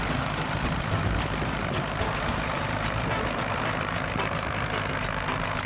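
Piper Cub's air-cooled piston engine and propeller running steadily at low power close by, with a strong rush of propeller wash over the engine's note.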